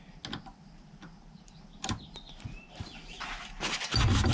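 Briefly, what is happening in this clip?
Small hand tools clicking and tapping on metal at irregular intervals as the small screws holding the solenoid on a HEUI diesel injector are tightened with a spline bit.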